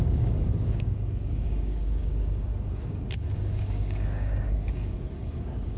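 Steady low rumble of road traffic on a busy highway bridge, with a couple of brief sharp clicks about half a second in and again midway.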